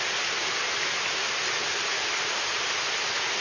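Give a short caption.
Small waterfall, with thin streams of water splashing down a moss-covered rock face.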